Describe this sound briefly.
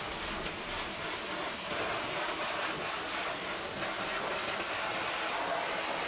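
High-pressure washer lance spraying water against a truck's tyre and chassis underside: a loud, steady hiss of the jet.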